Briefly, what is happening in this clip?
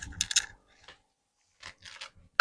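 Scattered knocks, thuds and light clicks of household objects being handled and set down.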